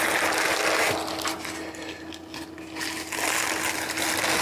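Plastic air-pillow packing crinkling and rustling as hands grab it and pull it out of a cardboard box, going quieter in the middle and picking up again near the end.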